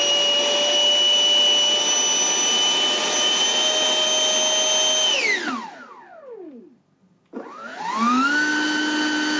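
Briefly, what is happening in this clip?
90mm electric ducted fan (HET 9305-700 fan unit driven by a Turnigy XK4074 1400KV brushless motor on 8S) spooling up in steps to a loud, high-pitched whine. It holds at high power, drawing around 750 W.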